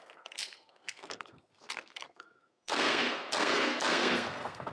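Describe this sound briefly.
9mm Glock 48 pistol fired in rapid strings of shots, each report trailed by echo.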